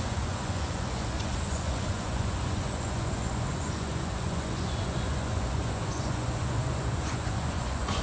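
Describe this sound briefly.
Insects in the garden keep up a steady high-pitched drone over a low rumble.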